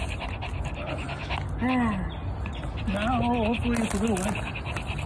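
Two short voice-like vocal sounds with no words: a falling call about one and a half seconds in, then a wavering one lasting about a second, over a quiet background.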